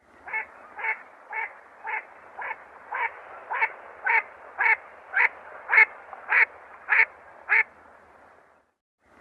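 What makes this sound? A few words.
dog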